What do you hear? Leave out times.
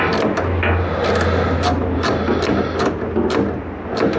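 Hand tool work on an excavator's hose and fuel-line fittings: many irregular metal clicks, knocks and rubbing from small sockets and bits being handled and fitted.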